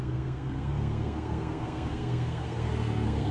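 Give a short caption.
Road traffic on a city street: cars and trucks passing with their engines running.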